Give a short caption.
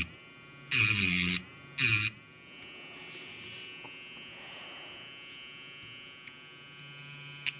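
Mini Dremel precision rotary tool grinding through the thin metal shield on a phone motherboard in repeated stop-start passes: a high, hissing grind over the small motor's hum, whose pitch wavers as the bit bites.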